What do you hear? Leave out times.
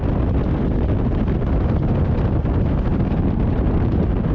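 Stock car's engine running hard around an oval, heard from inside the stripped cabin and largely buried under heavy wind buffeting on the microphone.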